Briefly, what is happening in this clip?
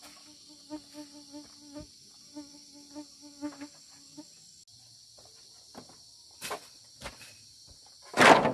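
Steady high chorus of insects such as crickets.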